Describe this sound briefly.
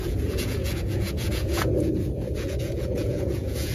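A cloth rag rubbing and wiping over a brake caliper with irregular soft scuffing strokes, over a steady low rumble.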